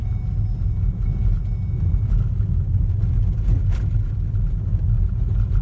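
A car driving over an unpaved dirt road, heard from inside the cabin: steady low road and engine noise. There is a single faint click about three and a half seconds in.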